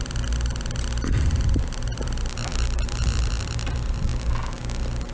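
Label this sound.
cable handling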